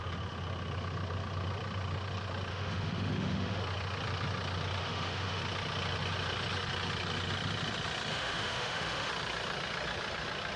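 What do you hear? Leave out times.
Engines of classic vehicles running as they roll slowly past one after another.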